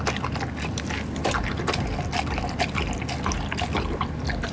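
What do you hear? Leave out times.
A Labrador retriever eating wet rice porridge from a bowl.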